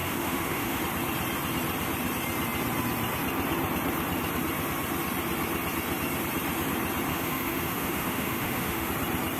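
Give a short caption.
Homemade band sawmill driven by a diesel engine, running steadily as a teak log is pushed through the blade on its carriage.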